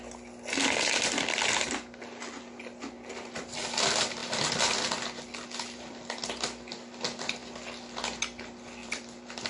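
Crunchy Takis Fuego wavy corn chips being chewed. A louder burst of crunching and crackling comes between about a half and one and a half seconds in, followed by quieter, irregular crunching clicks.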